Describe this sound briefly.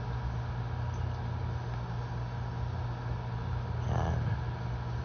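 Tattoo machine running at a steady speed: a low, even hum.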